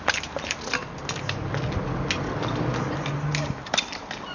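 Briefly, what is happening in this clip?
Footsteps of people walking on a wet pavement, with scattered light clicks and taps at an irregular pace.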